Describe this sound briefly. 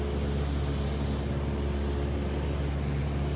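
Steady engine and propeller drone of a light high-wing propeller aircraft in cruise, heard inside the cabin: a constant low hum with a layer of rushing noise and no change in pitch.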